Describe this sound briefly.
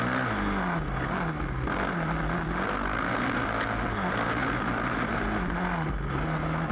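Yamaha dirt bike engine revving up and down as the rider works the throttle climbing a dirt trail.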